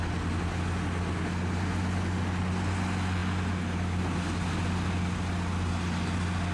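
Scania dump truck's diesel engine running at a steady speed as the truck tips its load of dirt with the body raised.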